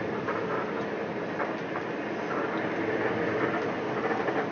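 Steady running noise inside a moving Mercedes-Benz 1526 coach: engine and road noise, with a few light rattles and clicks from the cabin.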